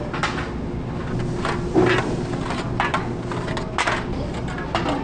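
Aluminium foil loaf trays being pulled one at a time off a stack and set down on a counter: short crinkly clicks about once a second, over steady kitchen background noise.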